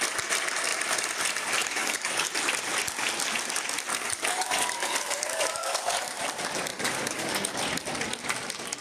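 Audience applauding steadily during a curtain call, with a few faint voices rising over the clapping about four and a half seconds in.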